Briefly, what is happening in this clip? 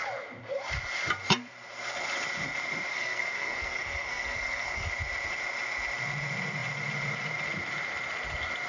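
Vertical milling machine spindle running steadily with a high whine while 10-32 holes are power-tapped in an aluminium panel, the spindle driven forward into each hole and reversed back out.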